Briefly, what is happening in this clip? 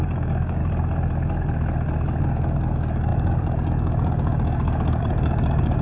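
Hot rod's engine running with a low, steady rumble that grows louder as the car approaches.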